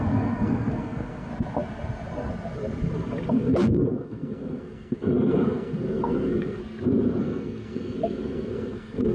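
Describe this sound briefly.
Underwater sound beside a boat's stern: water gurgling and sloshing against the camera.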